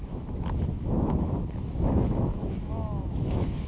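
Strong wind buffeting a GoPro's microphone, a steady low rumble that rises and falls.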